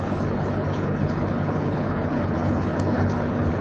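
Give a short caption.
Madrid Metro Line 2 train running through a tunnel, heard from inside the car: a steady rumble of wheels on rail, with the traction motors' whine rising in pitch as the train picks up speed.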